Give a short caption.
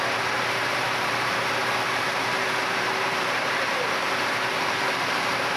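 Fire engines running steadily: a constant engine hum over a dense rushing noise.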